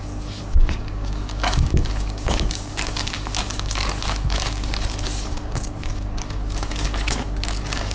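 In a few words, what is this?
plastic bag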